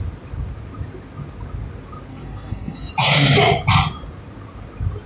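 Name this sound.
cough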